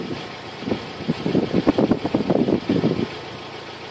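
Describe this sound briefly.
Wind buffeting the camera microphone in irregular gusts.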